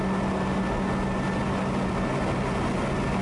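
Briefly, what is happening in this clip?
A vehicle driving steadily along a highway: even road and tyre noise with a steady low engine hum.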